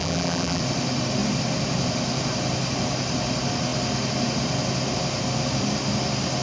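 Turntable-ladder fire truck's diesel engine running steadily, powering the raised aerial ladder.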